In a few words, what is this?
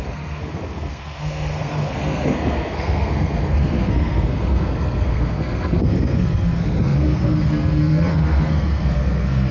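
engine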